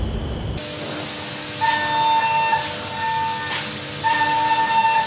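High-speed end mill milling aluminium in a CNC machining centre. A steady hiss starts suddenly about half a second in, then a steady high cutting whine rises over it, breaking off briefly twice.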